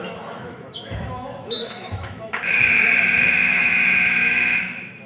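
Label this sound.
scoreboard horn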